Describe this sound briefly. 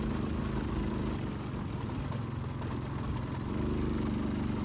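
A vehicle engine running.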